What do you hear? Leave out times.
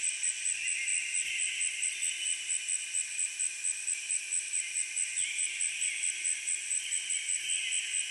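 Insect chorus.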